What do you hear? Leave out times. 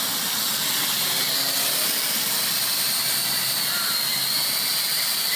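Small V929 toy quadcopter's motors and propellers whining steadily, the pitch wavering up and down with throttle.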